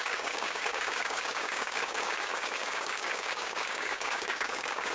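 A crowd applauding: dense, steady clapping of many hands.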